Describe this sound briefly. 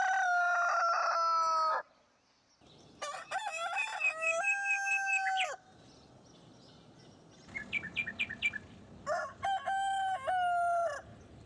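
Roosters crowing, about six crows one after another with short pauses between. Each crow is a broken run of notes ending in a longer held note.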